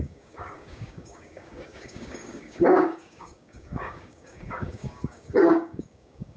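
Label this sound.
dog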